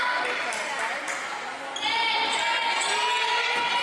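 A basketball is bounced a few times on a hardwood court as a free throw is set up, with voices echoing in a large gym. From about halfway a long, high call and more voices run on over it.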